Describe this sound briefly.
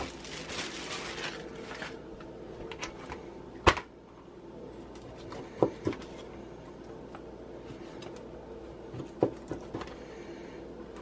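Chef's knife slicing raw chicken breast on a plastic cutting board.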